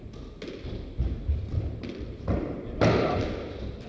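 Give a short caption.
Squash ball being struck by racquets and hitting the court walls during a rally: a string of sharp, echoing hits.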